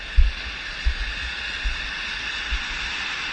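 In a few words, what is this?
steam vent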